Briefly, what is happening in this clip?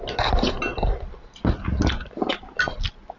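Close-up eating sounds of seafood ramen noodles.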